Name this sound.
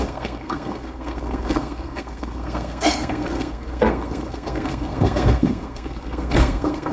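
cooking pan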